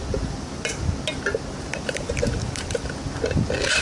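Ring-pull lid of a metal can being opened: a series of small metal clicks and creaks over a low rumble of handling. A louder cluster of crackles comes near the end as the lid tears open.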